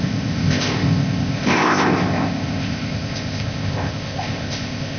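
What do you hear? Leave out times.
Steady low hum with a few clicks.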